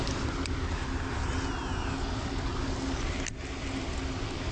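Wind noise on the microphone over a steady low hum, with a single sharp click about three and a half seconds in.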